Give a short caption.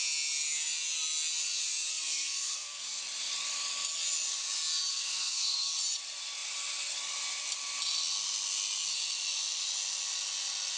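Angle grinder with a diamond disc grinding Carrara marble: a steady high grinding noise over a faint motor whine.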